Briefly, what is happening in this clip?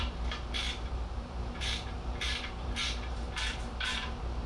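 Small hand socket wrench working a shield's nuts: short, irregular metallic clicks and clinks, about ten in all, over a steady low hum.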